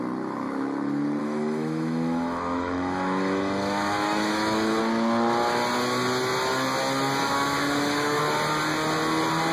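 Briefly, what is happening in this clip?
First-generation Mazda Miata race car's engine making a pull on a chassis dyno.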